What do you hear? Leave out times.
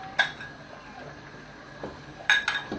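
Metal ladle clinking against a stainless-steel stockpot while soup is ladled out.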